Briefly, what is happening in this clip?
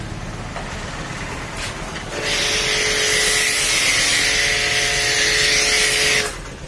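Pressure washer spraying snow foam through a foam cannon.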